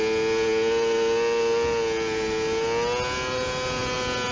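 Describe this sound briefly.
Yamaha R6 inline-four engine screaming at high revs under hard acceleration, with wind rush.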